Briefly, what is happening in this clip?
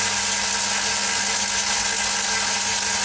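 An old belt-driven metal lathe switched on.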